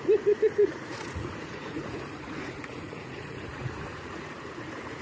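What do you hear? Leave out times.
Small forest stream rushing steadily where it churns over snagged branches and debris.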